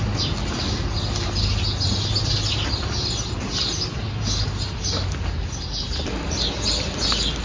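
Small birds chirping, many short high calls repeating throughout. Under them is a low steady hum that fades out about halfway through.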